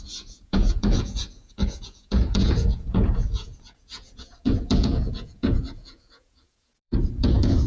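Chalk scratching and tapping on a chalkboard as a long word is written by hand, in bursts of short strokes with brief pauses between letters.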